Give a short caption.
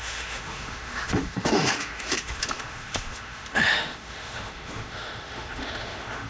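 Water splashing and trickling in a plastic bucket, broken by scattered sharp knocks of handling.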